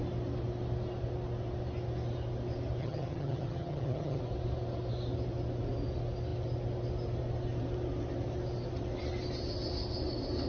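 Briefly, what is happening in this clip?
Steady low outdoor rumble with a constant low hum underneath, and a few brief, faint high chirps from small birds now and then.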